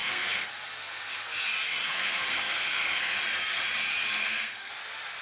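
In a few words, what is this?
angle grinder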